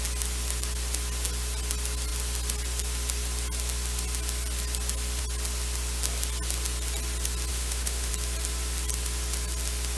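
Steady electrical hum with its overtones and a faint hiss, unchanging throughout.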